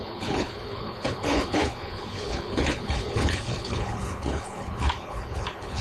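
A knife sawing back and forth through the crust of a home-made loaf, an uneven run of rasping strokes. A couple of short sharp knocks come near the end.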